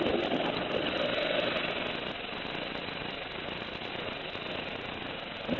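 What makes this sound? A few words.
scuba bubbles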